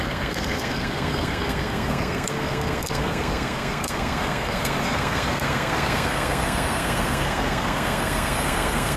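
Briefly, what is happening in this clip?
Steady low rumble of distant traffic with a few sharp snaps.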